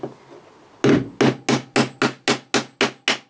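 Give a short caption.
A hammer tapping on the plastic case of a small AC adapter plug pack to crack the shell open.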